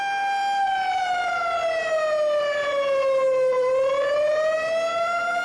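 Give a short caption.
Civil defense siren sounding a steady, pitched tone with many overtones.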